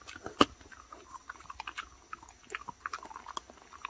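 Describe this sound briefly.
A dog chewing beef liver jerky: many sharp crunches and clicks of biting, spread irregularly.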